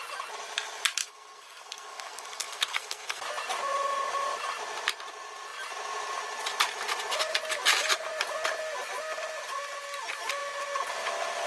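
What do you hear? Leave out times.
Busy, rapid clicking, tapping and rattling of small plastic and aluminium parts and a screwdriver being handled while a 3D-printer frame is put together.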